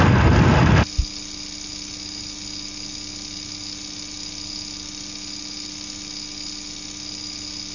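A loud noisy rumble cuts off suddenly about half a second in, leaving a steady electrical mains hum with faint tape hiss, as from a blank stretch of videotape.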